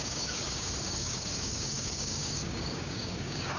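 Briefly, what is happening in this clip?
Outdoor insect chorus: a steady, high, evenly pulsing trill.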